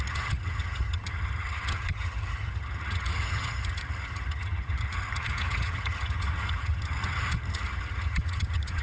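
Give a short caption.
Skis carving down a packed-snow piste.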